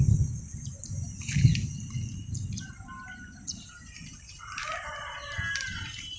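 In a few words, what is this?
rooster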